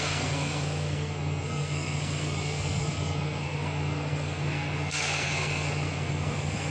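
Steady drone of running machinery: a low hum under a broad hiss. The hiss grows louder about five seconds in.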